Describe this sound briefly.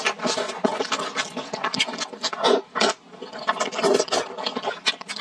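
Close-miked eating of thick fried rice noodles.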